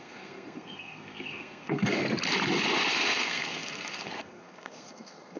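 A person jumping into a pond: a sharp smack on hitting the water about two seconds in, then a couple of seconds of splashing that cuts off abruptly.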